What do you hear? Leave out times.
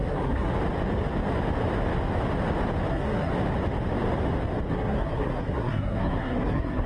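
Steady wind noise buffeting a roof-mounted camera's microphone on a car moving at speed, with the car's running noise blended underneath.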